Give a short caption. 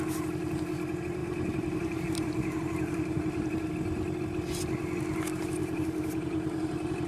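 Small boat motor running at a steady, constant-pitched hum. A few faint light clicks sound over it.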